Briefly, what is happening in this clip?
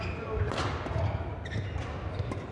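Badminton rally.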